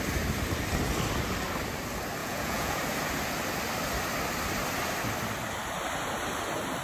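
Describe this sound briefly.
Ocean surf breaking and washing in as a steady rush.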